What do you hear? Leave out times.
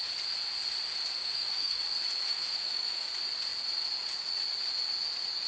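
Many hanging furin wind chimes tinkling faintly, over a steady high-pitched hiss that is the loudest thing heard.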